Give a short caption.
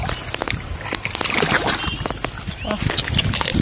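Hands splashing and sloshing in shallow muddy water while groping for fish, in irregular strokes.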